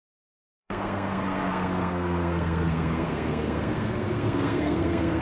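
Street traffic noise cutting in suddenly about half a second in, dominated by the steady hum of a motor vehicle's engine running.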